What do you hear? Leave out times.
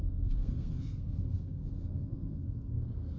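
Low, steady rumble of a car driving slowly, heard from inside the cabin.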